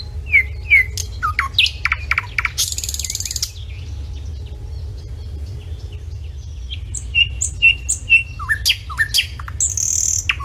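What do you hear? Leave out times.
Songbirds singing.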